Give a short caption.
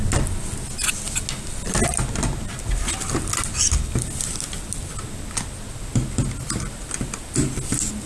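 Irregular small plastic clicks and taps of an action camera being handled and fitted into its clear plastic waterproof housing.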